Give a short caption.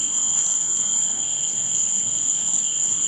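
Night insect chorus: crickets trilling continuously in two steady high-pitched bands, with short, regular chirps from another insect over them.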